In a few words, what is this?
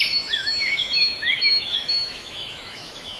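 bird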